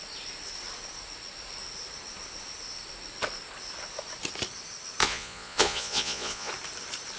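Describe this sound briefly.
A steady high-pitched insect chorus, with a few sharp knocks of a large knife striking the wooden log under a boar carcass.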